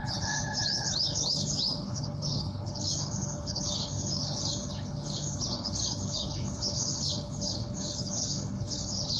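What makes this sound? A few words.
birds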